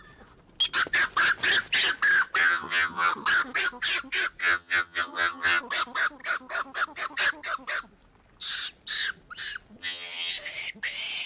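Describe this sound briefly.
Japanese macaques screaming.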